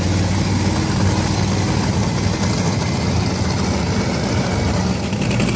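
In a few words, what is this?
dragster engine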